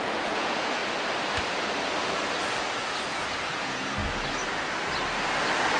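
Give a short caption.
Sea surf washing on the shore.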